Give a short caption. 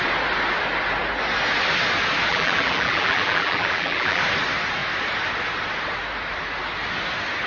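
Rushing, breaking sea water.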